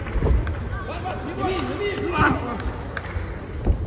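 Men shouting over an amateur boxing bout, calls from ringside in a large, sparse hall, with a few dull thuds from the ring, the loudest near the end.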